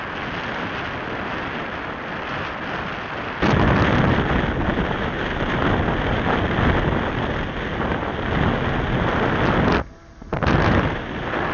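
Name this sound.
wind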